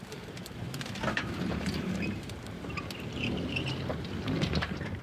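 Water sloshing and splashing, with scattered knocks, as a small outboard skiff floats off its submerged trailer.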